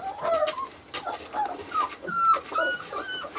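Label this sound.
puppy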